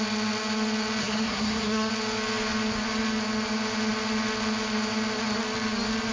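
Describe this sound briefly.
3DR Iris+ quadcopter's electric motors and propellers humming steadily, heard from the camera mounted on the drone itself: a loud, even buzz with one strong pitch and a stack of higher overtones.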